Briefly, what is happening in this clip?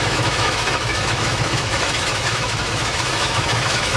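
Rail-mounted track sweeper at work: its engine runs steadily under a loud, constant rushing noise as the rotating broom sweeps the gravel ballast.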